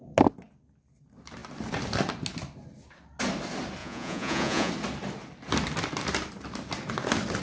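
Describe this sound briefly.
Plastic shopping bag rustling in bursts as groceries are taken out.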